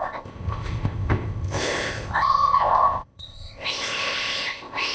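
A domestic cat yowling: a loud cry that rises and then falls about halfway through, followed by two harsh, hissing bursts of about a second each.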